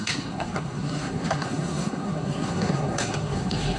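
A few faint, sharp plastic clicks as the retaining ring is pressed into the Triumph Thruxton R's Monza gas cap housing, its tabs clicking into place in the lock. The clearest click comes about three seconds in.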